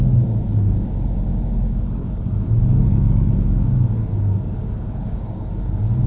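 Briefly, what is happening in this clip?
Low engine rumble of a slow-moving motor vehicle, its low hum swelling and easing off several times.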